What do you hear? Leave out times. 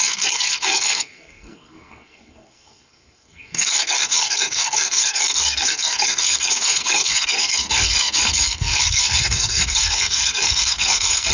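Steel cleaver blade being sharpened on a whetstone: quick, repeated scraping strokes of metal across stone.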